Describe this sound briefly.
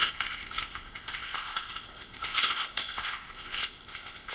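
Dillon SL900 shotshell reloading press being worked.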